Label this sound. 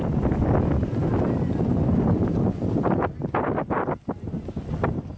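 wind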